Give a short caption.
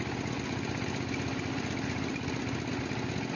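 A large vertical band sawmill running steadily while it saws a log lengthwise along the carriage. It gives a continuous machine hum with a steady higher tone over it, unbroken throughout.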